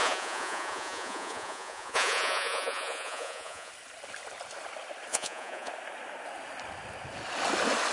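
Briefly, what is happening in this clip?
Small waves washing onto a sandy beach.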